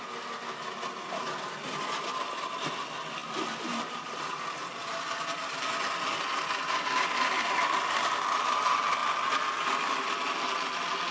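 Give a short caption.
Model railway locomotive's small electric motor whining steadily as it hauls a long train of tank wagons round the track, with a light clatter of wheels on the rails.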